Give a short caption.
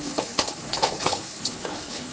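Vegetable and egg batter sizzling in hot butter in a flat pan, with a steel spoon scraping and tapping against the pan as the batter is poured and spread.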